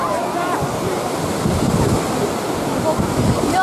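Wind buffeting the microphone in an uneven low rumble that grows stronger in the second half, with faint distant shouts of children.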